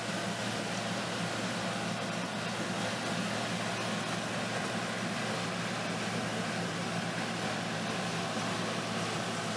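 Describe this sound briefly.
Caterpillar D5G LGP crawler dozer's diesel engine running steadily as the machine spreads a layer of gravel drainage rock with its blade.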